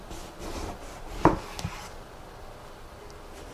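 Chef's knife slicing an eggplant into rounds on a wooden cutting board: the blade rasps through the flesh, with a sharp knock of the blade on the board about a second in.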